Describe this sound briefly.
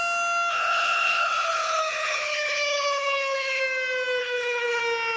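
Federal Signal STH-10 electromechanical outdoor warning siren sounding a test.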